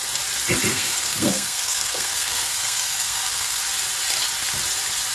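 Freshly added grated red onion sizzling in hot oil in a non-stick kadai as it starts to sauté: a steady frying hiss.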